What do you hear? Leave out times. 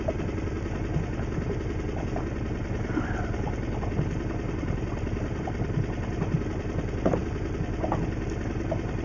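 Boat engine idling steadily, with scattered light clicks and knocks over the hum.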